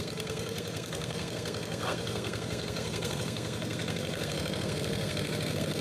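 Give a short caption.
Yanmar two-wheel hand tractor's single-cylinder diesel engine running steadily while tilling a flooded paddy with cage wheels.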